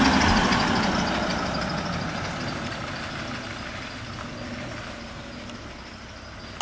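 A van's engine running as it pulls away close by and drives off, loudest at first and then fading steadily as it recedes. A couple of short clicks near the end.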